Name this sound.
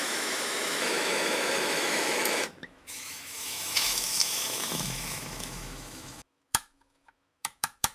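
spray can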